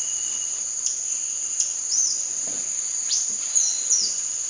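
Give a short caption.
Rainforest insects keep up a steady high-pitched drone, while several short, high chirps and whistles sweep up and down over it.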